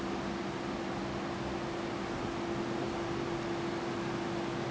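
Steady electric hum of a BTS Skytrain train and station equipment: a constant drone over a rushing noise, with no change in pitch.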